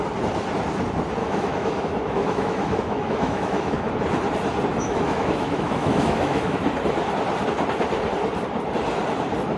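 Passenger coaches of an express train passing at speed: a steady rumble and rush, with wheels clattering over the rail joints.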